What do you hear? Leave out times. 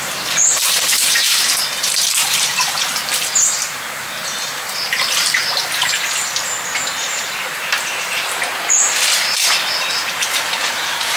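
Small birds chirping now and then, with short high calls scattered throughout, over irregular knocks, scuffs and splashy clatter of someone handling things.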